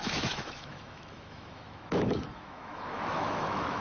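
A single loud, sudden bang or crash about two seconds in, with a short ringing tail, followed by a noisy hiss that swells up and holds.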